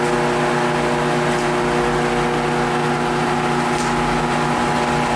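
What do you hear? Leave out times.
Steady electrical hum of a running microwave oven, heard from several feet away, with a couple of faint ticks.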